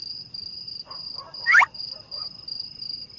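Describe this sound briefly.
Crickets chirping in a steady, high, pulsing trill.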